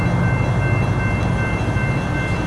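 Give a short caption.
Diesel locomotives of an approaching freight train, led by a BNSF GE ES44C4, running with a steady low rumble and engine hum.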